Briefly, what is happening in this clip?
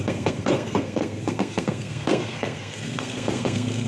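Fireworks display going off: many sharp bangs from aerial shells and cakes, coming irregularly and often in quick runs of several.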